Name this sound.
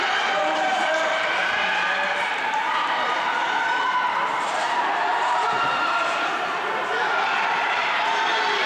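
starting pistol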